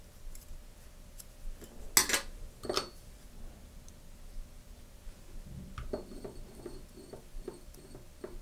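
Metal tweezers set down on a desk, a sharp click or two about two seconds in, then fingertips pressing and rolling a small coiled paper ring: a run of faint, soft ticks and rustles, about three or four a second, as the two paper layers are pressed together to close the air gap.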